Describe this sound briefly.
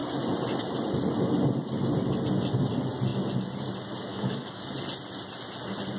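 Thunderstorm: steady heavy rain.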